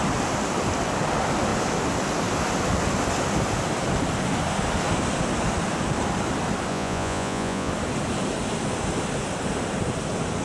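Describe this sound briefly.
Rough storm sea: waves surging and breaking with a steady wash of surf, and wind buffeting the microphone.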